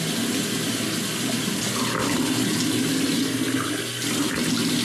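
Bathroom sink tap running steadily as water is splashed onto the face to rinse off cleanser, with a few splashes. The running water stops suddenly near the end.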